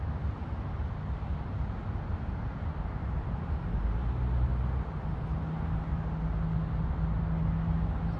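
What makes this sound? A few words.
road traffic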